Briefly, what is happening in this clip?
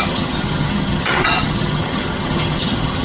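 Metal slotted spatula scraping and clinking against a baking tray and a plate as a fried pork schnitzel is lifted and served, with several sharp clinks.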